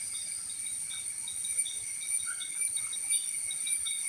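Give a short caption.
Insects singing in a steady chorus of several shrill, high tones layered together.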